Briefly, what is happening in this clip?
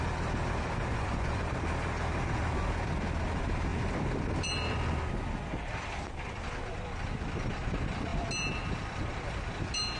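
An engine running steadily with a low hum.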